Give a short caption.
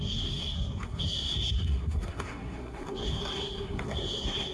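Fire alarm sounding the three-beep evacuation pattern.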